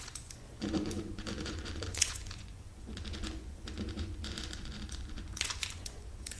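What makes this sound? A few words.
marker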